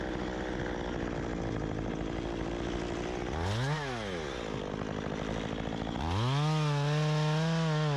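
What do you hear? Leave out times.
Stihl chainsaw running.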